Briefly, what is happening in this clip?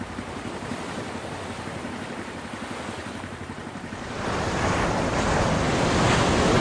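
Ocean surf breaking on a beach.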